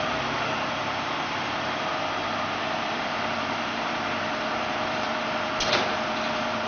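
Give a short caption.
Rollback tow truck running steadily while its tilted bed lets a car down, a humming drone that shifts pitch a few times.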